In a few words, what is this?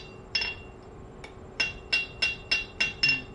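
hammer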